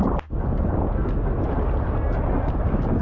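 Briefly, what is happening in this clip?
Wind buffeting the microphone on a moving boat, a loud steady rush with heavy low rumble from the boat and water.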